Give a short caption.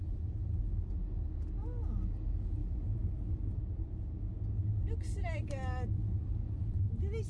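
Steady low rumble of a car's engine and tyres, heard from inside the cabin while driving.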